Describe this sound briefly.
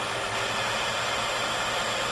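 Sunbeam electric hand mixer running steadily with a motor whine, its beaters whisking kefir and flaxseed oil in a glass measuring cup until creamy.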